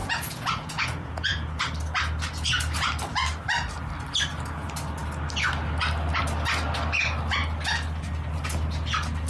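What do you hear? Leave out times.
A German Shepherd barking repeatedly and a caique parrot squawking, in quick sharp bursts that come and go, raising the alarm at something outside.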